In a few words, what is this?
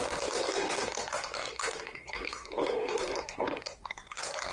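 aluminium foil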